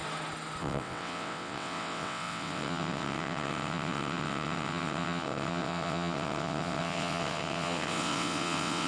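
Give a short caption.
Belt-driven drill press set up as a mill, with a cutter running through plywood to rough out a pocket. The motor and cutter give a steady hum whose tones shift a few times as the cut is fed. A few sharp knocks are heard.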